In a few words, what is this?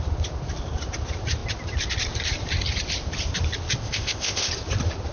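leaves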